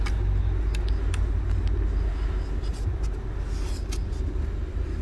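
Steady low outdoor background rumble with a few faint sharp clicks scattered through it.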